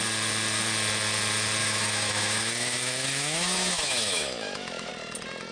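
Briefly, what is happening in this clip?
Chainsaw ripping lengthwise along a log in a rip-cutting jig to cut a 3-inch plank. Its engine note dips and recovers several times as it cuts.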